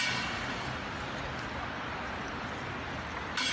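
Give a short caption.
Little Ben clock striking noon.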